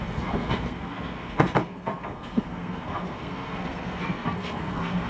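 Running sound inside an Osaka Metro 31 series subway car: a steady hum and rumble of the moving train, with two sharp wheel clacks close together over a rail joint about one and a half seconds in, and a lighter clack a moment later.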